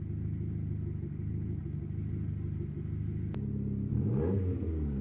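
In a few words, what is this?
car engine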